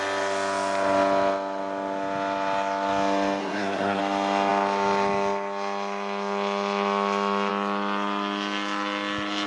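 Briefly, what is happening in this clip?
Radio-controlled model airplane's engine and propeller running at steady high revs, a constant buzzing drone whose pitch drifts only slightly.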